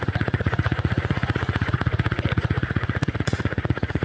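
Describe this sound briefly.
A man doing a rapid tongue trill into a microphone.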